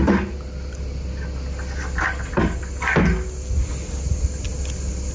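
A few hollow knocks and scrapes as a long aluminium straightedge is shifted against the lid of a buried plastic barrel, one about a third of a second in and a cluster around three seconds in. Insects trill steadily in the background.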